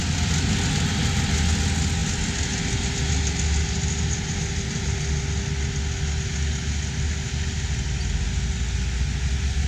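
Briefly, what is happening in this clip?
John Deere 8000-series tractor engine running under load as it pushes silage with its blade.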